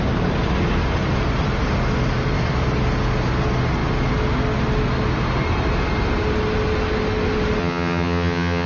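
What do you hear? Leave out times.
Claas Lexion 430 combine harvester threshing rapeseed as it drives past close by: a steady, loud drone of engine and threshing machinery, with a low hum running under a wide mechanical rush.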